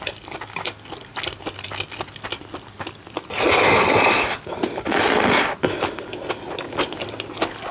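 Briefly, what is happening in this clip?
Close-miked eating: chewing and crunching of fried dumplings and instant ramen noodles, with small wet clicks throughout.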